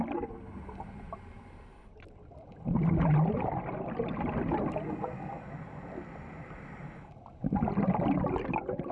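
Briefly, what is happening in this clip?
Scuba diver breathing underwater through a regulator.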